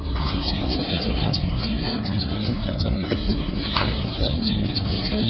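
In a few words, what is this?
chicks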